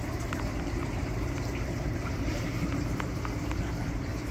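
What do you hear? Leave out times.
Steady bubbling and trickling water from a large reef aquarium's circulation, with a low hum underneath and a few faint scattered ticks.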